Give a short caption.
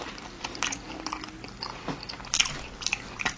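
Close-up eating of extra-crispy fried chicken: crunchy bites and chewing, with irregular sharp crackles of breading throughout.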